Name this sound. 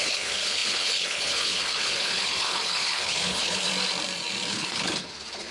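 power saw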